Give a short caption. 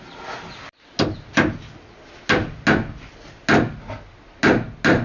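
Hammer striking a nail through a metal door hinge into a wooden door frame.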